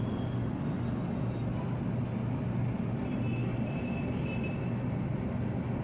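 Steady low rumble of city traffic far below, with a few brief high-pitched squeals scattered through it.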